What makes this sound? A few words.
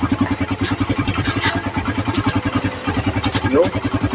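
motorcycle engine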